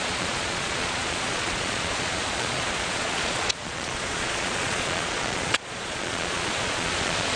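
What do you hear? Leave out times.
A small waterfall and a stream inflow pouring into a pool: a steady rush of falling water, its level and tone changing abruptly several times.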